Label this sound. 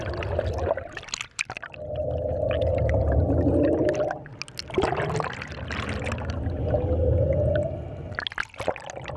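water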